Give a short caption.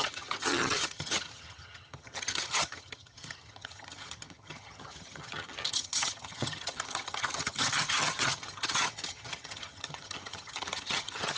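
Paper wrapping being torn and crumpled off a parcel in a string of irregular rips.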